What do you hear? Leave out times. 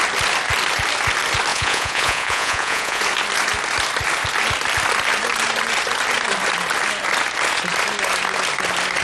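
Theatre audience applauding.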